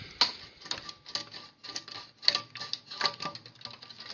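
Light, irregular clicks and taps, a few each second, over a faint steady high tone.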